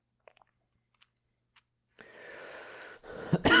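A man clears his throat with a short cough near the end, after about a second of breathy noise. Before that, near silence with a few faint clicks.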